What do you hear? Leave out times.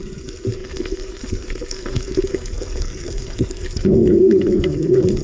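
Sea water sloshing and bubbling around the camera during a freedive.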